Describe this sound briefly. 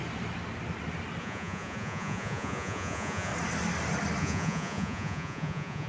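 Steady street traffic noise: cars and other road vehicles passing.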